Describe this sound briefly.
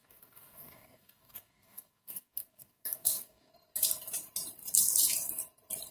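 Water thrown by the dipperful from a plastic dipper onto a car's side panels and windows, splashing and running off in irregular bursts.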